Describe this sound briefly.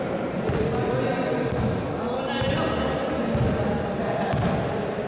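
Indoor basketball game on a hardwood court: the ball bouncing, sneakers squeaking and players calling out, echoing in a large gym.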